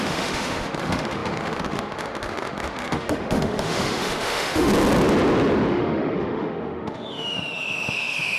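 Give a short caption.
Professional fireworks display: a dense, continuous barrage of overlapping firework bangs and crackles.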